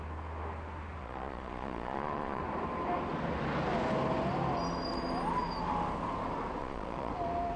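Karachi tram's Perkins P4 diesel engine running with a low rumble as the tram moves along the street. From about two seconds in, a wavering high squeal rises and falls in pitch over the rumble.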